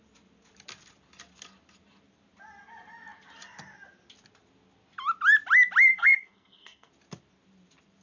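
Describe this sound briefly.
Caged songbird singing.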